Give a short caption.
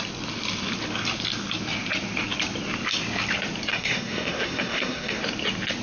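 Close-miked biting and chewing of shrimp, a string of small wet mouth clicks and crunches coming irregularly.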